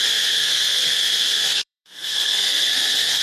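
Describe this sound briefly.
Steady, high-pitched drone of an insect chorus.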